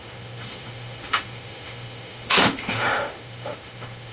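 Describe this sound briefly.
A person gulping Diet Coke from a plastic bottle.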